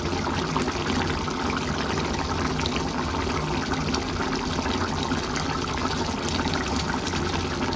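Fish curry simmering in a pan: a steady bubbling with many small pops.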